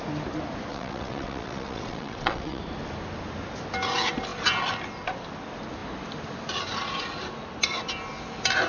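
A metal spoon stirring curry lobster in coconut-milk sauce in an aluminium pot, scraping and clinking against the pot several times at irregular moments, with a small cluster of clinks about four seconds in. A steady low background noise runs underneath.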